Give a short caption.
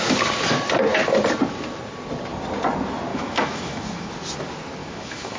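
Scattered light knocks, rubs and rustles of hands working a new serpentine belt around the engine's pulleys by hand, with the engine off.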